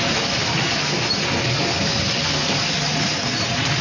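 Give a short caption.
Steady machinery drone with a low hum and a hiss, with faint scattered clicks.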